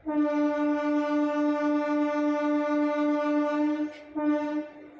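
Train horn sounding one long blast of about four seconds on a single steady note, followed by a short second blast.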